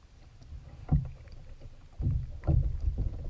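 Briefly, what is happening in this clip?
Irregular knocks and thumps on a plastic Shadowcaster fishing kayak as a small trout is reeled to the side, lifted aboard and handled.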